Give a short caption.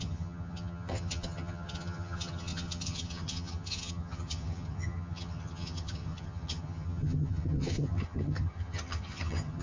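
Small plastic and metal clicks, taps and scrapes as a brush-cutter engine's covers and blue plastic shroud are fitted together by hand.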